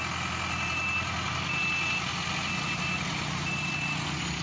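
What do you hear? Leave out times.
Crown Sumo rice combine harvester's engine running steadily.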